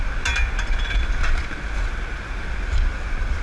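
Metal digging shovel and loaded bucket clinking as they are carried over loose river rocks: one sharp metallic clink about half a second in, then a few lighter knocks, over a steady low rumble.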